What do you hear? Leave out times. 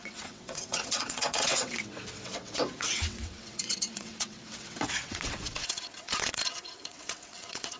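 Steel parts and hand tools clinking and clanking as a suspension control arm fit-up is taken apart.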